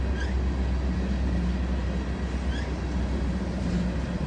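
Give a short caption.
Freight train passing close by.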